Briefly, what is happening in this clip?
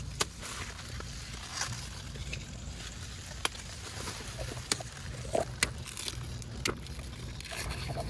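Garden plants handled while being picked over: a scatter of sharp snaps and rustles.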